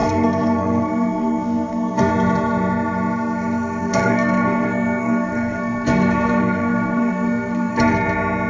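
Howard Miller grandfather clock striking the hour on its chime rods: five hammer strokes about two seconds apart, each ringing on into the next. The fifth is the last stroke of the hour; its ringing fades and the clock's ticking comes through near the end.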